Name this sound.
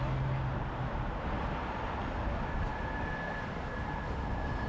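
traffic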